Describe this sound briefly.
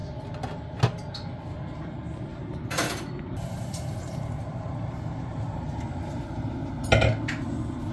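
A metal serving spoon clinks and scrapes against a steel pot, a frying pan and a glass baking dish as cooked meat and rice are served out. There are scattered sharp clinks.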